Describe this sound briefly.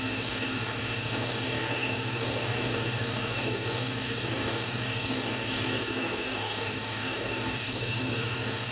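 Knifemaking belt grinder running steadily, its motor humming under the hiss of the abrasive belt. Several times a metal knife handle scale is pressed onto the belt, giving short, louder grinding passages.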